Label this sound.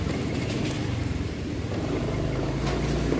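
motor scooter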